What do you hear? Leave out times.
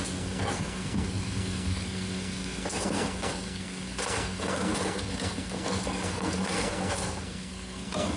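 Shrimp and vegetables sizzling in a large frying pan while a wooden spatula stirs and scrapes them.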